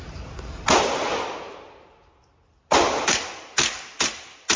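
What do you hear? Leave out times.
Gunfire from an AR-15 converted to fire .22 LR with a drop-in conversion kit.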